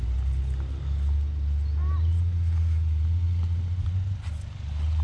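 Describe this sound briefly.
Ford Ranger pickup crawling down a rocky trail.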